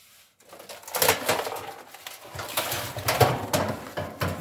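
Metal-framed barred panel being moved and handled: a run of irregular knocks and rattles that starts about a second in.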